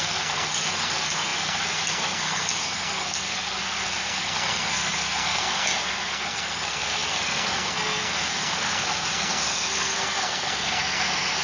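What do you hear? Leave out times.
Heavy diesel construction machinery running steadily, a constant engine drone with broad machine noise over it.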